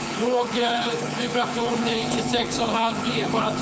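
A man talking over a steady mechanical hum with a few held tones from the vibration-test shaker rig.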